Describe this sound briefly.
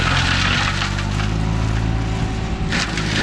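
Green Climber LV600 remote-controlled slope mower's Kohler engine running steadily under load while its mulcher head shreds a pile of dry olive branches; a noisy shredding hiss sits over the engine note and drops away briefly a few times.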